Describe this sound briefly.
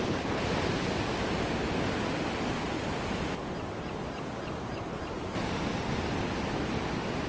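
Ocean surf.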